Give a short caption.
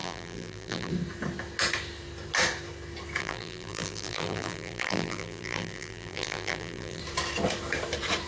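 Irregular clicks and knocks of hands handling an LCD TV's power-supply circuit board, the board tapping against the metal chassis and parts as it is worked loose and lifted.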